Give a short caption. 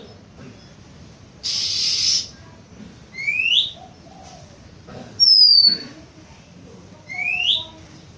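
Oriental magpie-robin calling.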